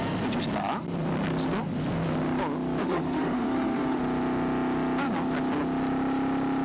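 Moto Guzzi V35's air-cooled V-twin engine running under way. Its note dips briefly about half a second in, then holds steady.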